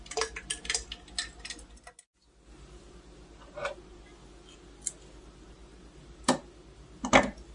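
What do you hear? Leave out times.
Scattered light clicks and taps of kitchen handling over a low steady hum.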